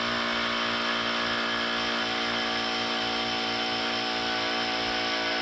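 Cordless handheld electric air pump running steadily as it inflates a bicycle tyre set to 40 psi. The motor and compressor give a constant, loud pitched hum with a throbbing underneath.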